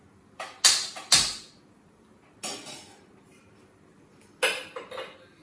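Metallic clunks and clatter of a steel pot of water being set on a gas stove's grate while the burner is lit with a hand-held gas lighter: two loud knocks about a second in, then lighter knocks near three and five seconds.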